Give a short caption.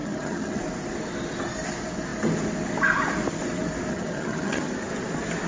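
Steady din of an indoor children's play area.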